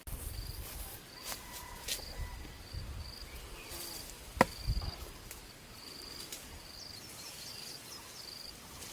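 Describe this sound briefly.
Harvested honey apples being handled in baskets: a few sharp knocks.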